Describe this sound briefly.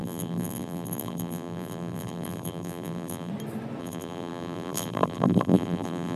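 Scattered sharp metallic clinks and taps from hand work on a marine gearbox's coupling plate.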